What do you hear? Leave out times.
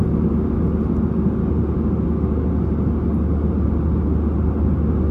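Steady cabin drone of a jet airliner in flight: a deep engine hum under airflow rush.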